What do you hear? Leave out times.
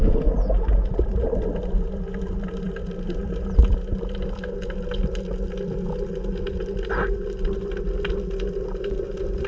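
Underwater sound: a boat's engine hums steadily through the water, over a low rush of water past the microphone and scattered crackling clicks.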